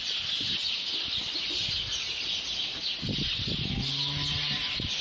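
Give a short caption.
A barn full of ewes and lambs.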